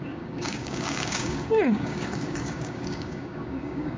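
A crinkly fabric baby toy rustles and crackles under a baby's hands for about three seconds. Near the middle comes one short baby vocalisation falling in pitch, the loudest sound.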